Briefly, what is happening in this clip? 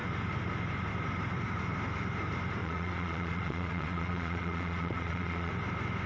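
A machine running steadily: an unchanging engine-like drone with two steady high whining tones over it.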